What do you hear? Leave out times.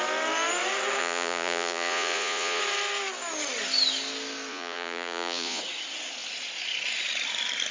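Drag-racing car engines revving hard during burnouts, with the rear tyres spinning.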